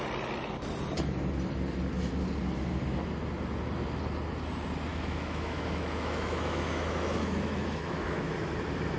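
Heavy truck's diesel engine running with a deep, steady drone over traffic noise; the drone sets in about half a second in.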